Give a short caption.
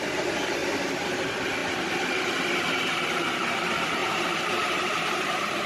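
Sydney Trains Waratah (A set) electric train, its traction motors whining in several tones that fall slowly in pitch as the train slows, over the rumble of the wheels on the rails.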